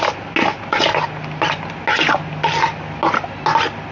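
Metal spoon scraping and knocking against a metal mixing bowl while stirring a thick, creamy lotion mixture, a stroke roughly every half second, several with a brief metallic ring.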